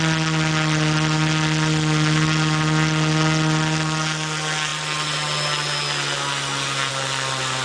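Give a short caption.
MikroKopter quadcopter's brushless motors and propellers, driven by BL-Ctrl 1.0 controllers, running with a steady buzzing hum.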